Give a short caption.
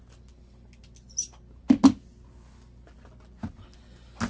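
A sealed trading-card hobby box being unwrapped and opened by hand. It begins with a quick run of evenly spaced short scrapes.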